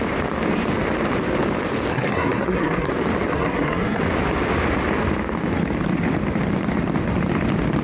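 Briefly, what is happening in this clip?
Large fireworks display: a dense, continuous barrage of shell bursts and crackling with no let-up.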